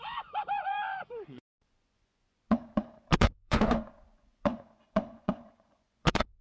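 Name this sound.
shotgun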